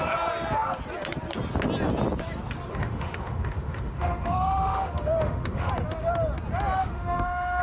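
Indistinct spectator voices in the stands, with a long drawn-out call near the end and a few sharp clicks or claps about one and a half to two seconds in, over a steady low rumble.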